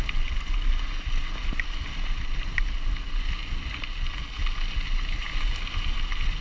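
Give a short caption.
Steady low rumble and wind buffeting on a handlebar-mounted camera as a mountain bike rolls over a gravel track, with faint clicks here and there.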